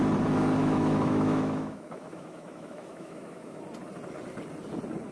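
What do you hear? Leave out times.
Small motorcycle engine running at a steady cruising speed.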